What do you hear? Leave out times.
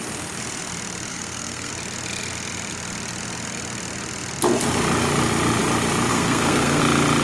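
Twin-tub washing machine's electric motors running on a bench with a steady hum.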